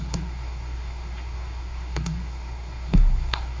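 Computer mouse clicks, a few short clicks in pairs, followed a little after three seconds by a brief low thump.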